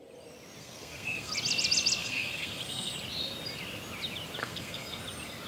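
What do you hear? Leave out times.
Outdoor ambience with birdsong over a steady background hiss.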